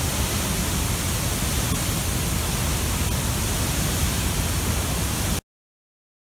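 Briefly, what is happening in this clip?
Large waterfall's water plunging and churning.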